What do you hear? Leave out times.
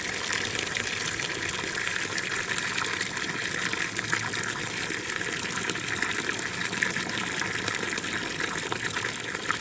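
A thin stream of tap water falls from an outdoor standpipe into a small round stone basin that is full of water, pouring and splashing steadily.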